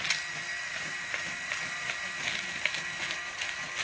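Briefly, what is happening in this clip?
LEGO Mindstorms Robot Inventor 'Brick Eater' robot running: a steady motor whine, with many quick clicks and rattles as its rubber-finned scoop spins and flicks plastic LEGO beams into its tray.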